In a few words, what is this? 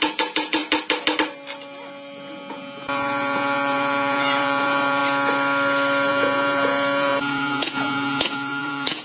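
power drill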